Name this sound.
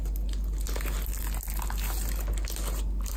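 slime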